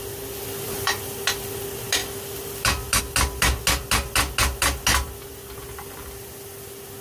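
A metal spoon knocking against an aluminium frying pan: a few single taps, then a quick run of about ten taps at roughly four a second. A faint steady hum runs underneath.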